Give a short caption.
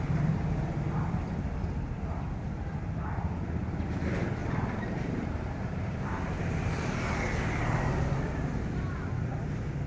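Street traffic.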